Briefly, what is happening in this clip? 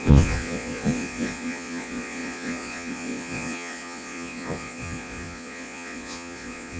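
Fidget spinner spinning freely on a table with a faint, steady whir.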